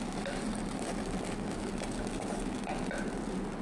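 Wilted vallarai keerai being scraped with a spatula out of a hot kadai onto a wooden plate: a steady sizzling hiss from the pan, with scattered light clicks and scrapes of the spatula.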